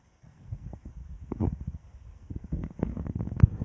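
Low, irregular rumbling with many short knocks, starting about half a second in, with a sharper knock near the end: handling noise from the phone being moved.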